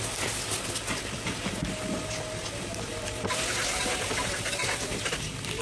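Rolled magazine-paper strips being handled and pressed flat on a wooden table: soft paper rustling with a few light taps.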